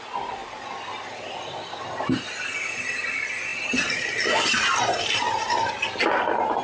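Shop vac running with a steady whine while batteries clink and clatter against hard surfaces as they are sucked up. There are several sharp metallic knocks, with the two loudest near the end.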